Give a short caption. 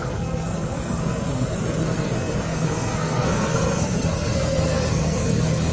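A steady engine drone with a low rumble, slowly growing louder.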